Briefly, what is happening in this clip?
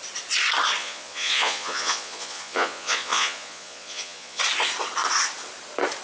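Pages of a photobook album being turned by hand.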